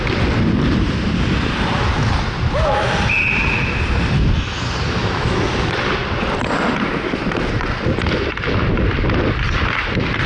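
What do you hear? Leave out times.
Ice hockey play from a player's helmet camera: skate blades scraping and carving on ice, with sticks and puck clacking and knocking, and players' voices calling out.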